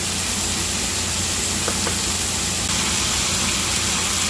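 Steady sizzling of pork loin with diced apples and onions frying in a cast-iron skillet, the apples and onions cooking down to caramelize.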